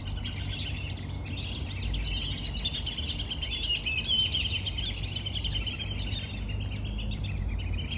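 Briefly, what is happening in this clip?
A flock of black-bellied whistling ducks calling: a dense, unbroken chatter of high whistles.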